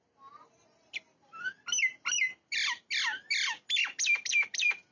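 Common myna calling: a string of notes that starts sparse and quickens into a loud run of harsh, falling calls, about three a second, over the second half.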